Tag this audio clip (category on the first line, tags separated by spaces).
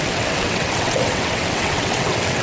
Soundscapes > Nature
Drops Rain splashing waters